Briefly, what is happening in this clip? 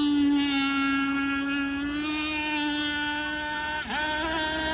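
Zenoah 32cc two-stroke petrol engine of an RC speedboat running at high revs on the water, its pitch wavering slightly.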